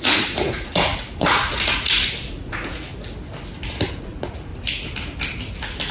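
Packaging rustling and crinkling in short, irregular bursts as a clip-top glass storage jar is unwrapped and handled, with a lull about two and a half seconds in.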